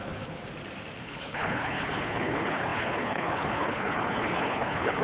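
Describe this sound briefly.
Room ambience with faint voices.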